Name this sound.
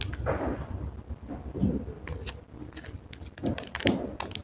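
plastic wrapper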